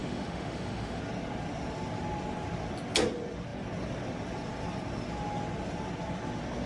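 Steady hum of an Instron tensile testing machine pulling a 3D-printed plastic screw-gate carabiner, with one sharp crack just before three seconds in as the carabiner's threaded gate gives way under load.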